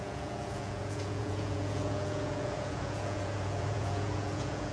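A steady machine hum with a few faint steady higher tones above it and a couple of light ticks.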